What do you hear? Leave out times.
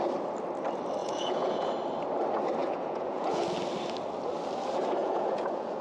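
Water lapping and slopping against a kayak hull.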